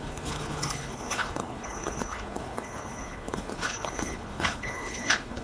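Microwave oven running with its casing off: its steady hum stops about half a second in with a few clicks as the one-minute cooking cycle ends. The oven's end-of-cycle beeper then sounds four short beeps about a second apart.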